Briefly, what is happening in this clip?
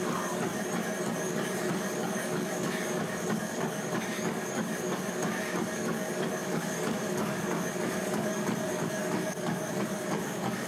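A steady machine-like hum with several held tones under it and a faint high whine that wavers up and down.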